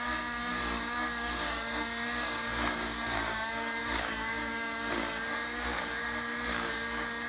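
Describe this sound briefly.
Nitro engine and rotors of a SAB Goblin 700 radio-controlled helicopter in flight, the engine speed held nearly constant by a governor, dipping briefly a few times under load.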